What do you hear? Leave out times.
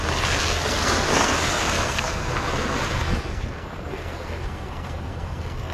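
Small waves washing against shoreline rocks, with wind on the microphone.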